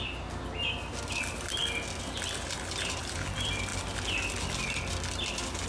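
Dry sand scooped from a metal pan and poured through a funnel into a lawn striping kit's roller tube, with a sharp clink at the start and scattered gritty clicks and patter. A songbird chirps over and over, a short note every half second or so.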